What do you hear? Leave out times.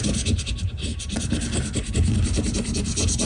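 Tweezer tips scratching and rubbing rapidly over a paper sticker on a planner page.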